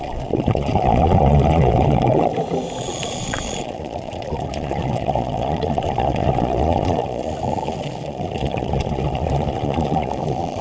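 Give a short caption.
A scuba diver's regulator breathing, heard muffled underwater.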